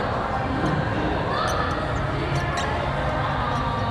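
A marker pen writing an autograph on a photo print, in short strokes, with faint low knocks against the desk.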